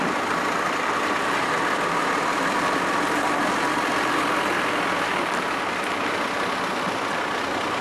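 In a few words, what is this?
truck engine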